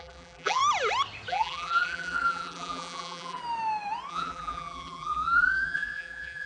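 Police car siren: two short whooping chirps, then a slow wail that rises and falls a few times.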